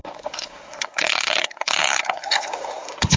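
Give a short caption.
Pneumatic carpet stapler firing staples through carpet into plywood: sharp single shots.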